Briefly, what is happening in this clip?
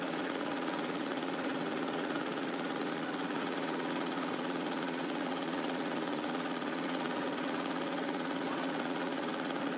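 Small single-cylinder stationary diesel engine running at a steady speed, belt-driving a cast-iron meat mincer as it grinds meat.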